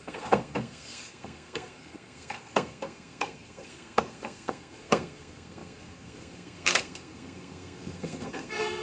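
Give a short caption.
Clicks, knocks and rattles of hands and tools working on a flat-screen TV's plastic back cover as it is taken off.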